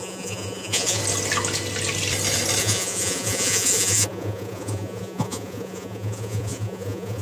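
Water running for about three seconds, then stopping abruptly, followed by a single light click.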